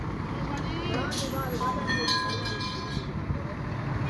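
Bus running along the road: a steady noise of engine and tyres, with voices over it and a brief steady high tone, like a horn, about two seconds in.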